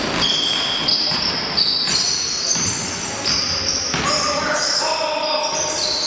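Basketball being dribbled on a hardwood gym floor, with sneakers squeaking over and over as players cut and stop.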